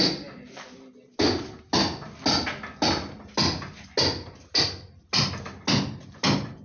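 Hammer blows struck at a steady pace, about two a second, each ringing off briefly: one blow, a pause of about a second, then about a dozen more in an even rhythm, stopping shortly before the end.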